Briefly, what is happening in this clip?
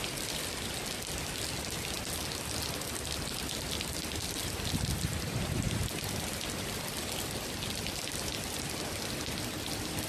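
Heavy rain falling on wet stone paving: a steady hiss full of fine drop ticks, with a few brief low rumbles. Runoff spills from the edge of the shelter roof onto the paving.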